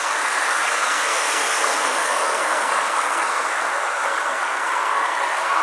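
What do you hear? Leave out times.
Märklin model trains running on metal track.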